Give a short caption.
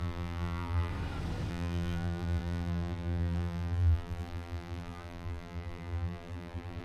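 Street traffic on a wet road: cars and motorcycles running past.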